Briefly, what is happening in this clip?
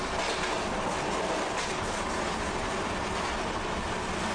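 A train running at speed along the track past a freight train of covered wagons on the adjacent line, with a steady rush of wheels on rail and clickety-clack.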